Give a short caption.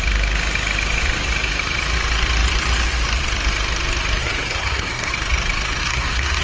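Go-kart engine running at speed, heard from the kart itself, with wind buffeting the microphone.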